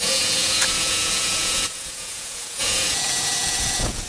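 Benchtop table saw cutting a wooden board: the hiss of the blade through the wood comes in three stretches of one to two seconds, dropping back to the quieter running of the saw between them.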